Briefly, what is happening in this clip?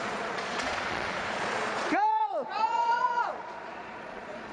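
Ice hockey game sounds in a rink: overlapping voices from the bench and spectators, with scattered knocks of sticks and puck.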